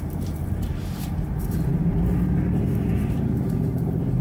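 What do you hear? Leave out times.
A 2017 Corvette Grand Sport's V8 idling in an open-top cabin.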